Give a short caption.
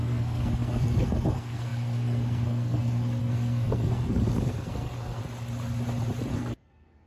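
Small boat's outboard motor running steadily under way, with water rushing past the aluminum hull and wind buffeting the microphone.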